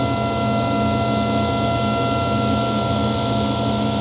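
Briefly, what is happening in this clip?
Table saw and dust collector running together, a steady whine over an even rush of air, while an oak board is fed through the blade with the blade buried in the wood.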